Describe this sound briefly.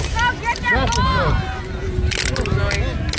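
Indistinct voices of players and spectators calling out across a soccer field, with wind rumbling on the microphone.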